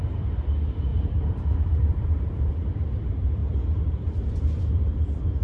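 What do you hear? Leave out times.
Steady low rumble of a running Shinkansen bullet train (E5 series Hayabusa), heard from inside the passenger cabin.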